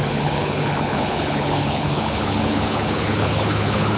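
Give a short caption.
Road traffic passing on a busy highway.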